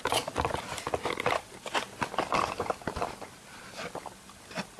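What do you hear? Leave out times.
Cardboard packaging of a six-pack of Kinder Surprise eggs being handled.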